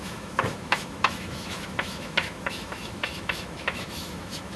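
Chalk writing on a chalkboard: a string of short, sharp, irregular taps and scratches, about a dozen, over a faint steady low room hum.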